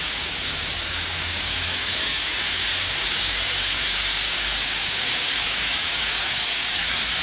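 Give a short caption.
Gravity-feed spray gun spraying red paint: a steady, high compressed-air hiss that runs without a break.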